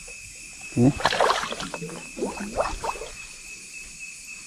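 Water splashing and sloshing in short bursts among reeds and branches in shallow water, over a steady high drone of night insects. A single short spoken word comes about half a second in.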